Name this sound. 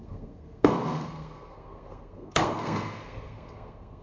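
rifle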